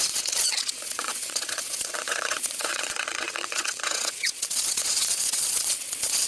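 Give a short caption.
Aluminium foil crinkling and rustling in irregular crackles as gloved hands fold and press it around a metal oil seal housing.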